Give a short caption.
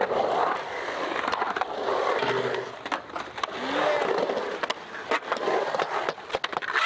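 Skateboard wheels rolling and carving through a concrete bowl.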